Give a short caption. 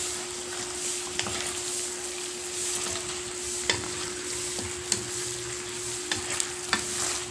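Chicken frying and sizzling in a wok, with a steady low hum underneath.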